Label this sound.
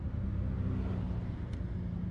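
motorcycle engine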